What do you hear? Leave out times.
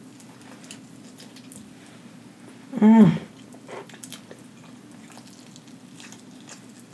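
Close-up biting and chewing of sauce-covered rotisserie chicken: faint wet mouth clicks and smacks throughout.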